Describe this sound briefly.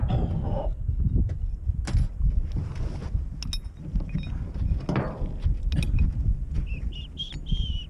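Scattered knocks and metallic clinks from hands and tools working on a manure spreader's floor conveyor chain, over a low rumble.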